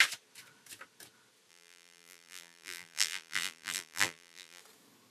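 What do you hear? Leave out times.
A large deck of oracle cards being shuffled hand to hand.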